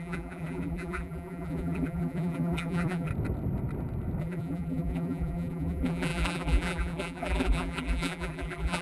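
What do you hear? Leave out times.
Wind rushing over the microphone of a camera riding along a paved path, with a steady low rumble from the ride itself.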